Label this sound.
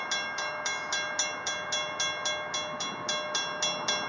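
crossing bell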